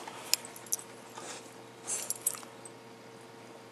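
Small dog's metal collar tags clinking a few times as it shifts on its toys, with a short rustle of it mouthing and moving against the tennis balls and rope toy.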